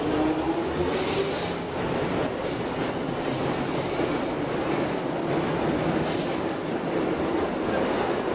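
London Underground tube train moving along the platform, a loud steady rumble of wheels and motors. Three brief high-pitched wheel squeals come through it, about a second in, near the middle and again about two-thirds of the way through.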